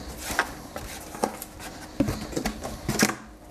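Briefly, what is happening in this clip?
Cardboard box being opened by hand: tape peeled off the flaps, flaps pulled open and a paper sheet rustling, making a busy run of small clicks, scrapes and crinkles.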